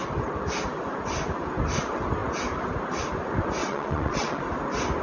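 Kapalbhati breathing: a rapid run of short, forceful puffs of breath out through the nose, evenly paced at about three every two seconds.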